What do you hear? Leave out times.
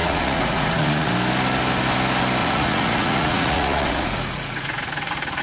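Massey Ferguson 1010 compact tractor's three-cylinder diesel engine running.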